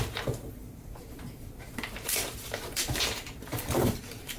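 Paper packaging being handled: scattered rustles and sharp taps, with a quieter stretch early on.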